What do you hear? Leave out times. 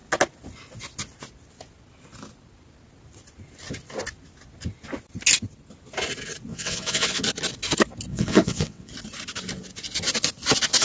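Handwork on model scenery materials: scattered clicks and taps.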